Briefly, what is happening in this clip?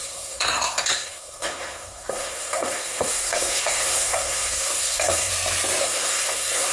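Spiced vegetables and green pigeon peas frying in a pressure cooker, a spatula scraping and stirring them through the pan.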